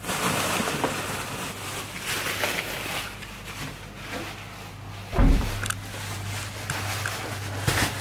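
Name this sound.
rustling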